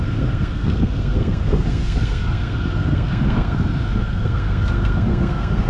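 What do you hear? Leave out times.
Steady low rumble of a fishing boat's onboard motor running, with wind buffeting the microphone and a faint steady high whine over it.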